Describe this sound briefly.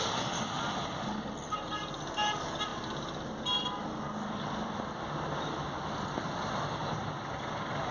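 Steady road-traffic and engine noise heard from inside a moving car in slow traffic.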